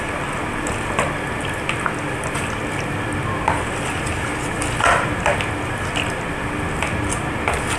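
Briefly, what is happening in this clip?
Raw chicken in a yogurt and spice marinade being stirred and turned with a spoon in a plastic bowl: faint wet squelching, with scattered sharp clicks of the spoon against the bowl.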